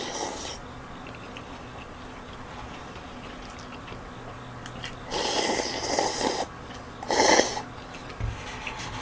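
Slurping instant cup noodles straight from the cup: three noisy slurps, one at the start, a longer one about five and a half seconds in, and a short, loudest one just before seven and a half seconds in.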